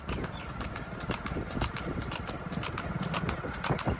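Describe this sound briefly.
Hooves of a buffalo bull clattering on hard ground in a quick, uneven patter, over a steady engine running.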